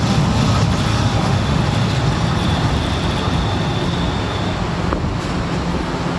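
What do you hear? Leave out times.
Light-rail train cars rumbling along the track as the train pulls into the station platform, the rumble easing gradually as it slows.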